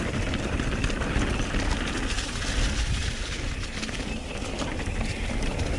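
Mountain bike descending a dirt trail, heard from an on-bike or helmet camera: a steady rush of wind on the microphone and tyres on dirt, with constant fine rattling from the bike.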